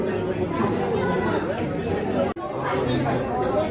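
Many voices talking at once in a large indoor hall, with a brief dropout about two and a half seconds in.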